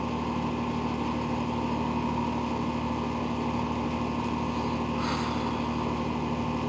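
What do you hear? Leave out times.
Steady mechanical hum of a motor or engine running without change.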